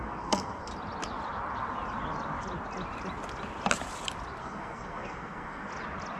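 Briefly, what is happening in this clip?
Lakeshore ambience.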